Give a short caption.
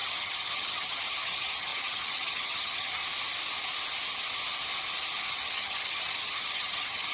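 Steady, even hiss of cutting coolant spraying over the tool and workpiece inside a Hwacheon Hi-TECH 230AL YMC CNC turning center's enclosure.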